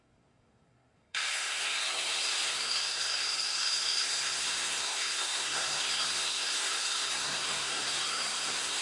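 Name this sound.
circular saw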